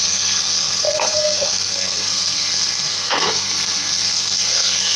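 Tomato masala sizzling steadily in a pan as fried potatoes and eggplant are tipped in and stirred with a wooden spatula, with one sharp knock a little past three seconds in.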